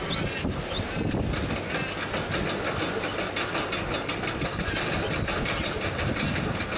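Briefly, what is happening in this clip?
Birds calling.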